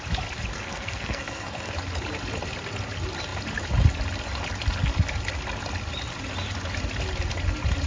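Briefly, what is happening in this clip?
Thin streams of water pouring from above into a hot-spring pool, splashing steadily, with a few short low thumps.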